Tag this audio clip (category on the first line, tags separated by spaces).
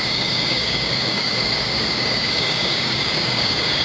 Soundscapes > Nature
birds crickets field-recording nature rain thunder wind